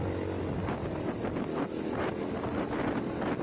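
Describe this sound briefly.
Motorcycle engine running at road speed, with steady wind rushing over the bike-mounted microphone.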